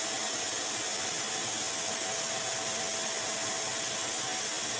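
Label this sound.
pet dryer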